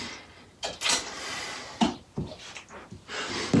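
A man breathing hard while recovering between exercise intervals: short puffs of breath, with a small click about two seconds in and a low thud near the end.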